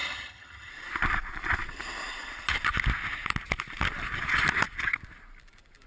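Snowboard scraping and chattering over hard, icy snow, with a run of sharp knocks and rattles. The noise falls away about four and a half seconds in as the board slows to a stop.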